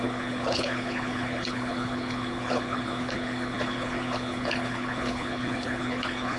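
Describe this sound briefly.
Room tone: a steady low hum with scattered faint clicks and ticks at irregular intervals.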